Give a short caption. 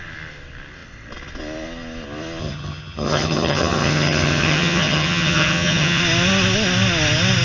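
Husqvarna CR125's 125cc two-stroke single-cylinder engine under way on a motocross track.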